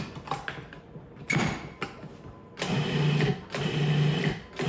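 A few light plastic clicks and one sharp knock as the feed-tube pusher is set into a food processor's lid. From about three seconds in, the food processor's motor runs in short pulses of under a second with brief gaps, chopping basil, parsley, pine nuts and walnuts into pesto.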